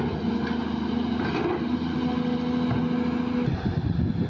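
Kobelco SK200 hydraulic excavator at work: its diesel engine and hydraulics run with a steady hum, with a few short knocks. About three-quarters of the way through, the sound changes abruptly to a rougher, lower diesel engine rumble.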